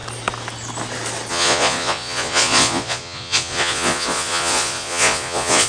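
Footsteps through dense marsh undergrowth: irregular rustling of grass and stems, with many sharp crackles and snaps of twigs underfoot.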